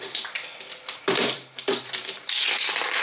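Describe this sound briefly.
Tarot cards being shuffled by hand: a few sharp card taps and slaps.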